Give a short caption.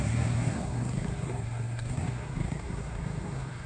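Quad (ATV) engine revving as it is ridden through mud, its pitch rising and falling.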